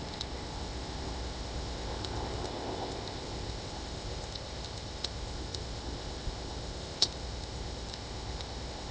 Brett Avenue, Takapuna, Auckland, New Zealand - water drips in lava cave
Lava cave beside shore north of Takapuna Beach